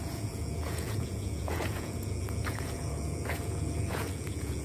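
Footsteps through leaf litter and undergrowth, several irregular steps, over a steady high chorus of night insects.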